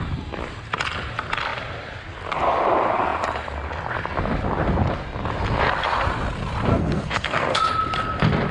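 Hockey skate blades scraping and carving on outdoor rink ice, with a longer, louder scrape about two and a half seconds in, and sharp clacks of a hockey stick on a puck.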